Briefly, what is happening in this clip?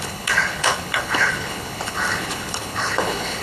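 Irregular clicks and knocks as a plastic Holden VDO instrument cluster and a screwdriver are handled on a table.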